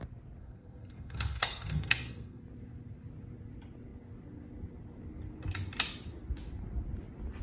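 Hampton Bay Huntington III ceiling fan running with a steady low hum. Two short bursts of sharp clicks, about a second in and again about five and a half seconds in, are the loudest sounds.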